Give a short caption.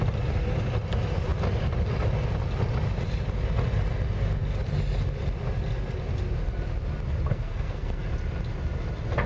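Land Rover Series III engine and drivetrain noise heard from inside the cab while driving.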